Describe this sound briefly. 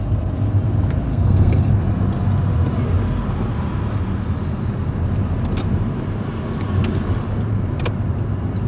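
Car driving at town speed, heard from inside the cabin.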